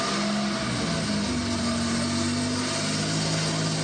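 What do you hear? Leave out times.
Porsche 911 2.0's air-cooled Typ 901/01 flat-six running on the spot.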